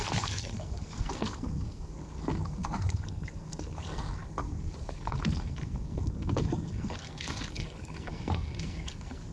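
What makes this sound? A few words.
fish splashing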